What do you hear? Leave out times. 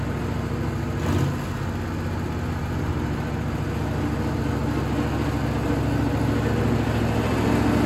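Wood-Mizer portable bandsaw mill's engine running steadily.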